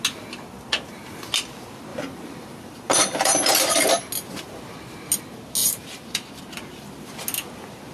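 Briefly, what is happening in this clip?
Hand tools and small metal engine parts clicking and clinking as parts are taken off an engine.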